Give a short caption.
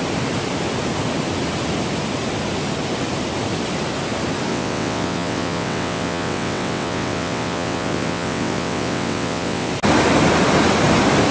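Waterfall's white water rushing steadily down a rocky cascade, an even unbroken noise.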